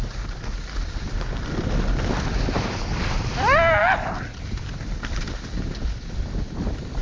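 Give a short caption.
Wind buffeting an action camera's microphone while skiing downhill, a steady rumble with a hiss of skis running over snow.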